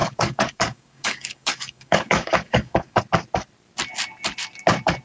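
A paint sponge dabbed rapidly onto a paper journal page: quick taps, about six a second, with two short breaks.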